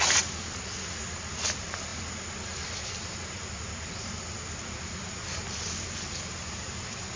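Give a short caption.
Outdoor ambience.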